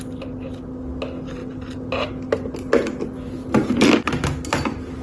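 Metal tweezers and a clear plastic enclosure being handled: a handful of light clicks and scrapes, mostly in the second half.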